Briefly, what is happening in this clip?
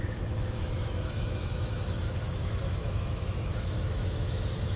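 Heavy rotator tow truck's diesel engine running steadily with its hydraulics working, a constant low rumble.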